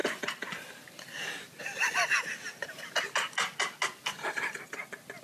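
Stifled snickering laughter in quick breathy bursts, loudest about two and a half to three and a half seconds in, with a short voiced giggle just before.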